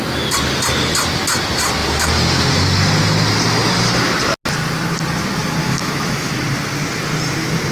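Steady low outdoor rumble, with a quick run of six light clicks, about three a second, starting about half a second in; the sound drops out for an instant near the middle.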